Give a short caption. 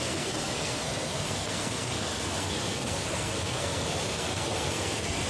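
Steady rushing of a rocky stream tumbling over stones.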